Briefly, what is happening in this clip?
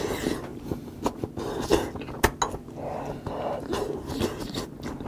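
Close-up chewing and mouth sounds of someone eating seonji haejangguk (ox-blood curd hangover soup) with rice, with irregular small clicks and smacks.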